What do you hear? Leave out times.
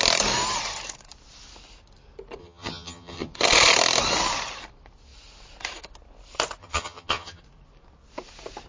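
Impact wrench running lug nuts on or off a truck wheel in five short bursts, with lug nuts and tools clinking between them.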